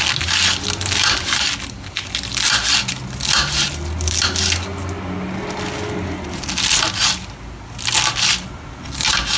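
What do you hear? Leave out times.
Kitchen knife dicing cucumber on a plastic cutting board: crisp slicing cuts, each stroke tapping the board, in quick runs with short pauses between them.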